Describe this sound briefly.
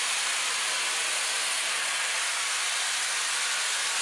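Steady, loud hiss of steam escaping from Southern Railway Battle of Britain class Bulleid pacific steam locomotive 34067 Tangmere while it stands at the platform. There is no exhaust beat.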